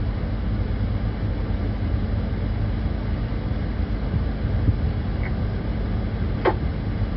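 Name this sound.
vehicle engine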